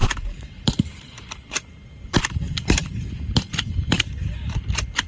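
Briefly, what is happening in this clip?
Rifles firing single shots at an irregular pace, a dozen or more sharp cracks, some in quick pairs, from a squad's fire during a night assault drill.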